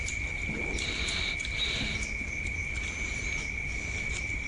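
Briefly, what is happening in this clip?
Several cats licking and chewing wet cat food from a pouch.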